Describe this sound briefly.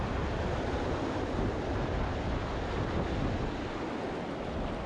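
Ocean surf washing steadily, with wind buffeting the microphone in a low rumble.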